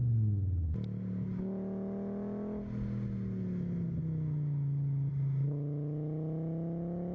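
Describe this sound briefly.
Volkswagen Golf Mk4 2.3-litre VR5 20-valve five-cylinder engine on a drive. Its pitch climbs and falls as the car speeds up and slows, stepping down sharply at several gear changes.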